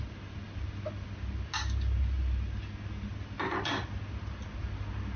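Light handling clicks on a desk: one about two seconds in and a quick pair near four seconds, as eyeglasses are taken off and an iPad is set into a tablet stand. A faint low hum runs underneath.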